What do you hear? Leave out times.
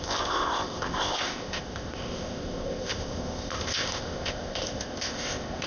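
Woven Apple Watch Trail Loop band being pulled free of its cardboard holder: paper and fabric rustle and scrape.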